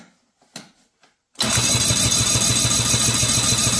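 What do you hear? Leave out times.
Electric starter cranking a 1992 Ski-Doo Mach 1's two-stroke engine with a compression gauge fitted for a compression test. After a few faint clicks.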